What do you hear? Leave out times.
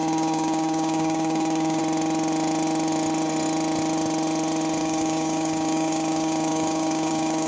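Stihl BT 230 earth auger's small 4-MIX engine running slowly.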